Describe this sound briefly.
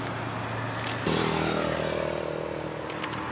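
Road traffic.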